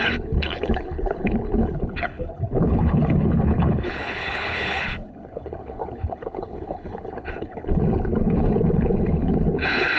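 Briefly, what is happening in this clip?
Scuba diver breathing through a regulator underwater.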